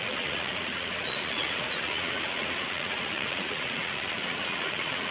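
Steady rain falling on a wet concrete courtyard, an even hiss.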